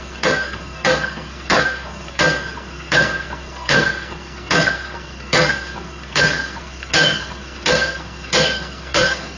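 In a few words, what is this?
pile driver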